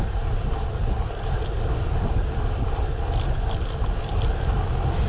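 Wind rushing over the microphone of a camera riding on a road bike at speed: a steady, loud low rumble, with a handful of short clicks about three and a half to four and a half seconds in.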